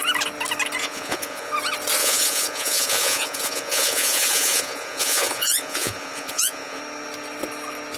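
Plastic packaging crinkling and rustling as it is pulled and cut from a frozen block of chicken, then a few short high squeaks and a couple of sharp knocks, over a faint steady hum.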